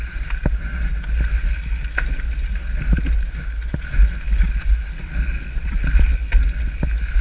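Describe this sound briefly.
Mountain bike descending a rough dirt trail, heard from a camera on the bike or rider: a steady wind rumble on the microphone with scattered knocks and rattles as the bike goes over roots and rocks.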